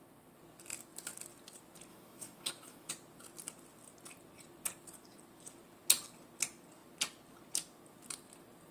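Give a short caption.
Close-up eating sounds of a person biting and chewing sauce-coated chicken wings: irregular sharp clicks of mouth and lips, a few louder ones, with short pauses between.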